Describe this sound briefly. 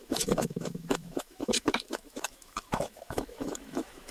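Close-miked crunching and chewing of slate pencil pieces: sharp, brittle crunches and crackles.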